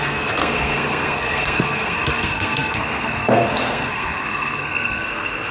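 Electric stand mixer running steadily, its flat beater turning through a thick batter in a stainless steel bowl. Several sharp clicks and one louder knock about three seconds in, as things tap against the bowl.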